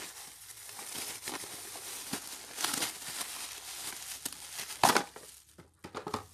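Cardboard packaging being handled and opened, then a clear plastic bag holding a knitted belt pulled out: steady rustling and crinkling, with a few sharper scrapes, the loudest about four and a half seconds in.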